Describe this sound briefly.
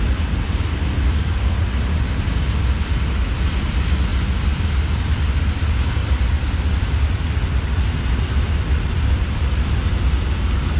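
Long freight train of open wagons rolling past steadily, a continuous rumble of wagon wheels on the rails.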